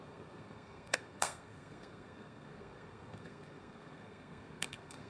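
Two sharp clicks a fraction of a second apart about a second in, then two faint ticks near the end, over a steady low hiss.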